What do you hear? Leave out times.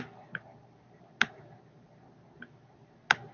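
About eight sharp, single computer mouse clicks at irregular intervals.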